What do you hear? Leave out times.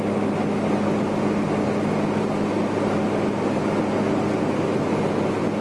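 Aircraft engine droning steadily, heard from inside the plane's cabin, a low even hum over a rushing noise.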